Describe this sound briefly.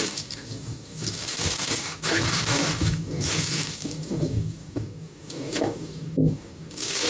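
Plastic cling film crinkling and tearing as it is pulled and stretched over a baking pan, in dense rustling bursts after a brief silence. Shorter, scattered rustles and light knocks follow.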